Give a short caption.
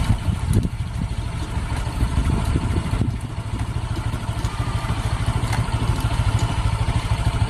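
A small engine running steadily at low speed, a continuous low rumble with light clicks over it.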